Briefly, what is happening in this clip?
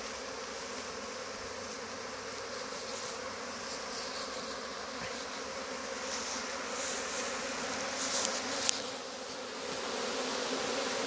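A swarm of honey bees buzzing in a steady hum around and inside a wooden swarm box, just after being shaken in from the swarm cluster.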